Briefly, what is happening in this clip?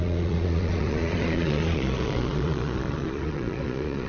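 Bee-Line transit bus engine running at a stop.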